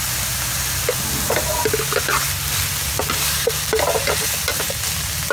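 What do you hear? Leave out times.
Yellow spice paste with red chilli sizzling steadily in a nonstick frying pan.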